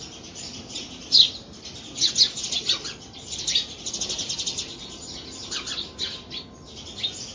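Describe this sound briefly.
House sparrows chirping: many short, sharp chirps, one after another, thickening in places into bursts of overlapping chirps from several birds.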